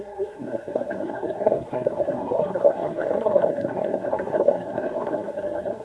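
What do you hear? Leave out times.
Underwater bubbling and rushing in a swimming pool from scuba regulator exhaust. The sound comes in long swells broken by brief dips a few times.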